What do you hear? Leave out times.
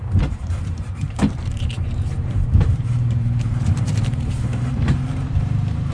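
MerCruiser 6.2 L stern-drive engine idling with a steady low hum, with scattered clicks and jangling keys as the steering wheel is turned hard to port.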